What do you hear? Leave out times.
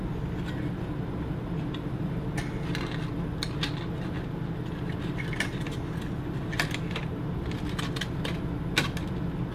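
Scattered light clicks and taps as a circuit board and its ribbon connectors are handled and pressed into place on a plasma TV's sustain board, over a steady low hum.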